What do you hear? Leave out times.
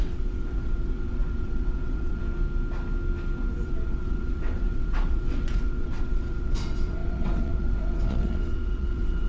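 Steady mechanical hum from restaurant equipment: a low rumble with two constant tones.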